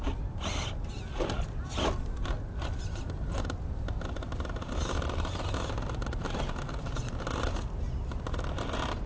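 Traxxas TRX-4 Sport RC crawler's electric motor and geared drivetrain whirring and grinding in short bursts as the truck crawls up over rock.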